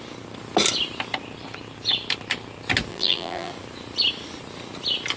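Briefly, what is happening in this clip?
Sharp metal clicks and taps of a screwdriver working at the spindle nut and its keeper on a trailer wheel hub.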